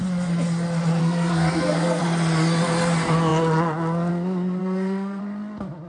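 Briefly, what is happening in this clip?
Rally car engines. First a car passes at speed with its engine note rising and falling.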